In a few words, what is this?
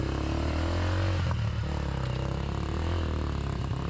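ATV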